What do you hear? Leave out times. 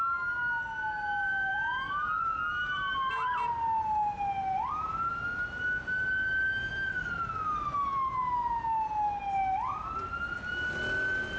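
Police sirens on unmarked Mitsubishi Shogun and Vauxhall Vivaro vehicles on an emergency run, sounding a slow wail.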